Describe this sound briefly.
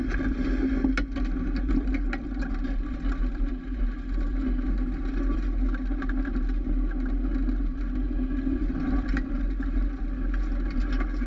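Snowmobile engine running steadily while pulling a sled loaded with firewood logs over snow.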